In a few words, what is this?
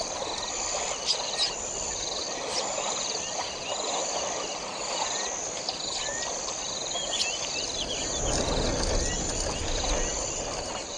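insects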